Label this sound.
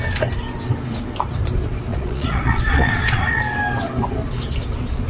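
rooster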